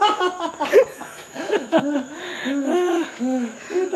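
A man laughing in a run of short, low hoots, each rising and falling in pitch, about five in a row in the middle.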